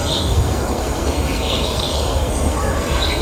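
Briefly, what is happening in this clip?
Wild songbirds singing: one repeats a short, high run of notes falling in pitch several times.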